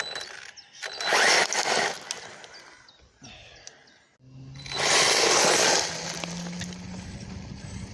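Electric Maverick Strada short course RC truck driving on dirt and gravel: motor whine with tyres scrabbling on loose stones, in two loud bursts about half a second in and about four and a half seconds in, then a steadier lower hum that cuts off just before the end.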